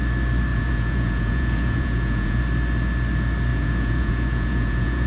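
A steady low background hum, with a thin high whine held unchanged above it; nothing starts or stops.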